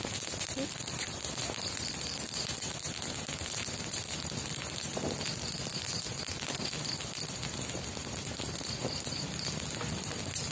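Campfire crackling, with many irregular sharp pops and snaps over a faint hiss.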